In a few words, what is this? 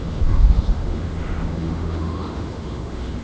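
birds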